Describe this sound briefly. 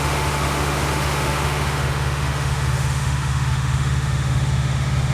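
Kongskilde suction grain blower running steadily, powered by a tractor: a low, even engine hum under a rushing hiss of air and grain being drawn up through the intake nozzle and pipes.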